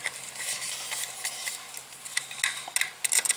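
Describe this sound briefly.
Screwdriver tightening the small M3 screws of a motor assembly on a robot car chassis: scattered light metallic clicks and ticks, some in quick clusters of several, with short quiet gaps between.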